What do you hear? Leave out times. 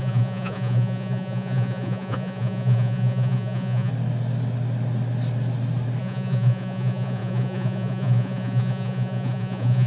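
A steady low machine hum.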